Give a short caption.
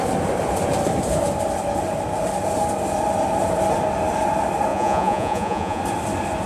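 Tokyu 3000 series electric train running, heard from inside the passenger car: a steady rumble from the wheels on the rails.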